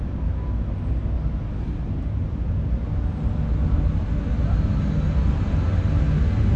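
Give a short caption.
Steady, loud low rumble of outdoor background noise at a waterfront, with faint distant voices.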